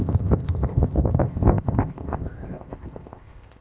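Wind rumbling on the microphone over a BMX bike rolling across a concrete sidewalk, with a run of short clicks and knocks from the tyres and frame.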